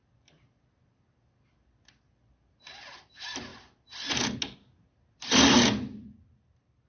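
Handheld power drill running in four short bursts, the last one the longest and loudest, driving screws into the greenhouse's wooden frame.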